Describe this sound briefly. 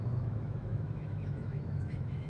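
Steady low rumble of distant city traffic.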